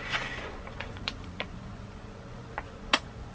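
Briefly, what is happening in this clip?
Stiff plastic pouch of dried kelp being handled and opened: sharp crackles and clicks.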